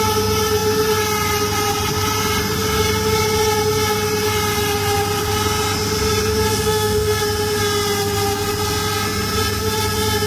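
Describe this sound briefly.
Router spindles on a multi-head CNC wood router running at high speed while carving relief designs into wooden panels: a loud, steady high-pitched whine that wavers slightly in pitch as the bits cut, over a hiss of cutting noise.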